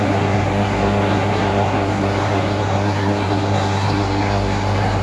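Electric motor of a large industrial drum washing machine running, turning the drum through a belt and large pulley: a steady, even hum.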